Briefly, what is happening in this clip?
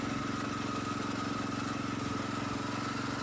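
Wheel Horse garden tractor's small pull-start engine running steadily under way.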